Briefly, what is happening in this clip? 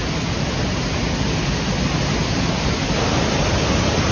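Steady rushing roar of a waterfall and its rocky stream.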